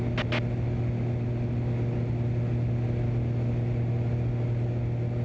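Extra 300 aerobatic plane's engine and propeller droning steadily in cruise, heard from inside the cockpit, with an even, unchanging pitch.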